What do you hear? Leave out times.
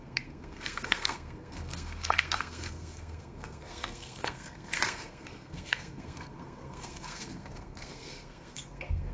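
Scattered clinks and scrapes of a utensil against a metal saucepan as cocoa powder is added to custard mixture.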